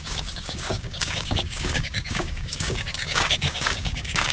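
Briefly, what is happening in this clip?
Corgi panting rapidly and steadily as it trots along, over a low steady rumble.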